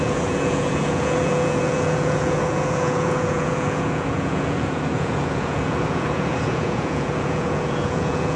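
A steady machine drone: an even rushing noise with a constant hum that does not change.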